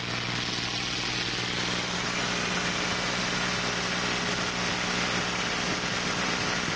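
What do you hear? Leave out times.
Tractor diesel engine running steadily on an 80% jatropha biodiesel blend, with an even, unchanging engine note.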